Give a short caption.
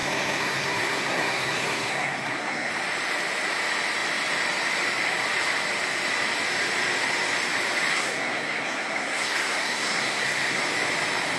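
CNC gantry guideway grinder's vertical grinding head grinding a machine guideway as the table traverses, with coolant pouring over the work. It makes a steady grinding hiss with a faint high whine.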